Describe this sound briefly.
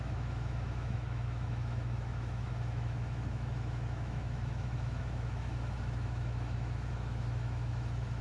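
Heavy engine driving a sand-dredging water pump, running at a steady low drone. A steady hiss over it comes from the high-pressure hose jet washing the sand into slurry.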